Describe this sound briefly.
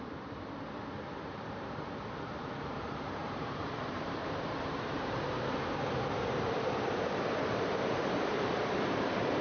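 PKP EP09 electric locomotive running light along the platform track.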